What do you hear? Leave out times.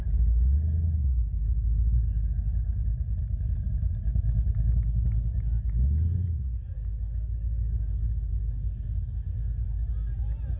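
1967 Chevrolet El Camino's engine running as the car pulls slowly away, with wind gusting on the microphone. Crowd chatter follows as the engine fades.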